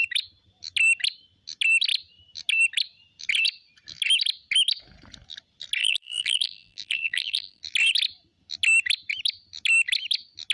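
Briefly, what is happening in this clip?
Ashy tailorbird (prenjak kepala merah) giving its aggressive fighting call: loud, sharp, high chirping notes repeated in quick runs with only brief gaps. It is a territorial challenge call of the kind used to lure wild birds.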